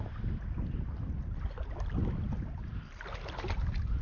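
Water sloshing and lapping right at the microphone around a wading angler, under a heavy low rumble of wind on the microphone, with a short flurry of splashing near the end.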